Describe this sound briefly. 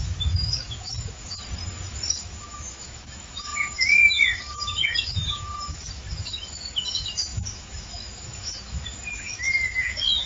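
Small birds chirping and singing over a low rumble.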